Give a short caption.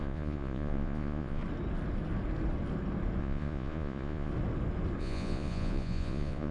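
Gravel bike ridden off-road: steady rumble of tyres and wind on the microphone, with a high buzz that cuts in and out several times.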